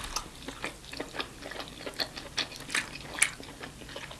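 Close-miked chewing of sauce-coated seafood: small, irregular wet mouth clicks and smacks, with one louder smack about three and a half seconds in.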